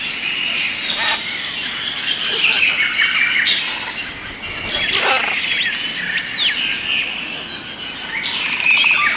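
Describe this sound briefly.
Tropical forest ambience: many birds calling at once, their chirps, whistles and falling notes overlapping over a steady high-pitched tone.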